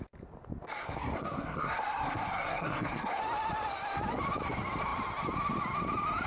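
Brushless electric motor of a radio-controlled Axial Wraith buggy whining as it drives through snow, its pitch wavering up and down with the throttle. Repeated short thumps and crunches come from the tires and chassis as it bounces over the snow.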